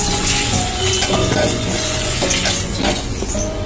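Diced potatoes sizzling in hot oil in a kadai while being stirred, with a spatula knocking against the pan three times.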